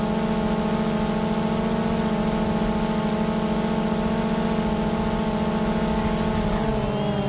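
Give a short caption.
Quadcopter rotors whirring.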